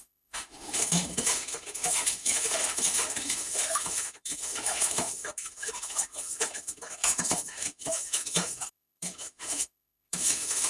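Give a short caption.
Metal spoon scraping and clinking against a stainless steel mixing bowl as sorrel drink is stirred.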